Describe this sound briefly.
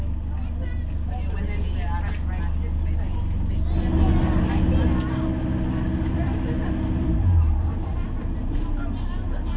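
Interior sound of an Enviro400 MMC hybrid double-decker bus with BAE Systems hybrid drive on the move.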